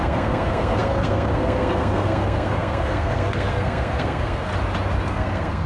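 Sydney Trains OSCAR electric multiple unit pulling away, its steady running noise and a faint whine fading out about halfway through as it recedes, with a few faint clicks.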